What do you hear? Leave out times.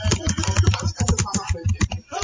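Computer keyboard being typed on in quick bursts of keystrokes.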